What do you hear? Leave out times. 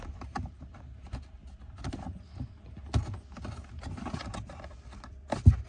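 Scattered plastic clicks, knocks and rustling as a hand works a cabin air filter out of its housing behind a car's glovebox. Four sharper knocks stand out.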